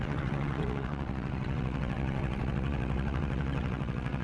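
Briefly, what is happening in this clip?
Small tourist boat's engine running steadily under way, loud and close, with a low, even drone.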